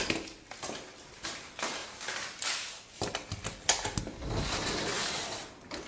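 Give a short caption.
Close, irregular crunching and scuffing of footsteps on a concrete patio, mixed with handling noise on the phone's microphone.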